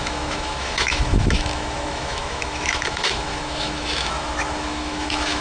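Steady background hum with a few short, sharp clicks and one dull thump from hands and tools working around a small quad-bike engine's carburettor.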